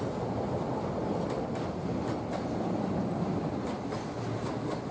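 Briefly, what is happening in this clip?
DPL1 diesel multiple unit crossing a steel truss railway bridge.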